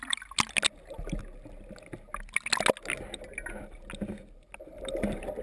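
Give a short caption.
Seawater sloshing and gurgling around a waterproof camera held just under the sea surface, with irregular splashes and a few sharp knocks against the housing.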